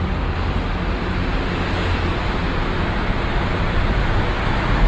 Xida Rd., East Dist., Hsinchu City - Traffic Sound
Below is the traffic underground channel, Traffic Sound